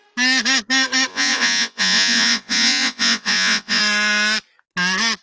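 Duck call blown by mouth in a string of about a dozen buzzy quacking notes at nearly the same pitch. Most are short, with two longer held calls, and there is a brief pause near the end.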